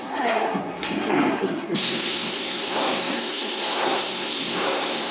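Graco 695 airless paint sprayer's gun spraying paint with a steady hiss. It is off for about the first two seconds, then comes back on abruptly and holds steady.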